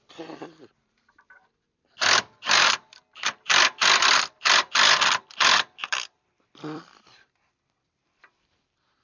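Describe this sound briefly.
Cordless impact wrench hammering on an exhaust downpipe bolt in a long run of short, loud trigger bursts.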